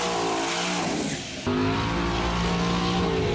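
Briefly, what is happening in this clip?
Big-turbo Chevy pickup's engine revving hard through a smoky burnout and launch, its pitch rising and falling.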